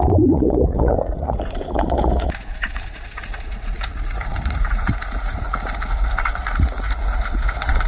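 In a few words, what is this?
water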